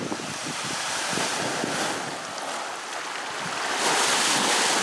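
Wind blowing over the microphone and small waves lapping against a concrete harbour wall, the rush of noise growing louder about four seconds in.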